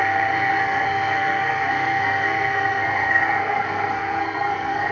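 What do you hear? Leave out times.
Runmaster RUN 330×1000RR tool-room lathe running under power with the cross-slide power feed engaged: a steady mechanical hum with a constant high whine from the drive.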